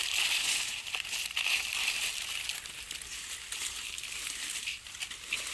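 Dry fallen leaves crackling and rustling as a hand digs through the leaf litter and pulls up a small mushroom. The crackling is busiest in the first two seconds, then softer.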